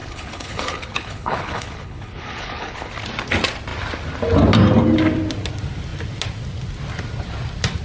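Dry leaves and kindling catching fire in a homemade steel wood stove, with scattered sharp crackles and a louder clunk about four and a half seconds in.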